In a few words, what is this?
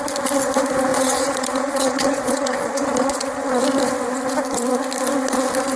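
honeybee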